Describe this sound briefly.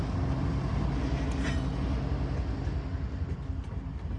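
CSX GE ET44AH and EMD SD70MAC diesel locomotives running light past at close range, their engines making a steady deep rumble along with wheel noise on the rail.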